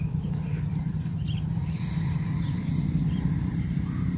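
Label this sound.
insects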